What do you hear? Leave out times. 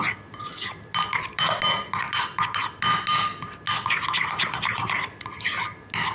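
A spoon briskly stirring a thick tahini sauce in a bowl, making rapid scraping and clicking against the bowl.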